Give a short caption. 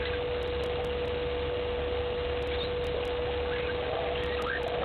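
Outdoor ambience of steady hiss under a constant high-pitched hum on one unchanging pitch.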